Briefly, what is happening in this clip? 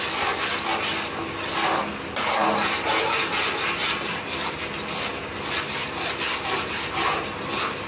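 A metal spatula scrapes and stirs around the inside of an aluminium pan in irregular strokes.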